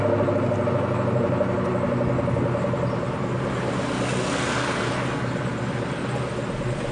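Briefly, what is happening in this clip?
1997 SVT Cobra Mustang's 4.6-litre DOHC V8 running through an off-road X-pipe and Flowmaster 40 Series mufflers in city driving.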